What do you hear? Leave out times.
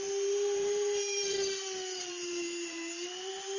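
Small power tool's motor whining steadily, its pitch sagging and recovering slowly as the load changes.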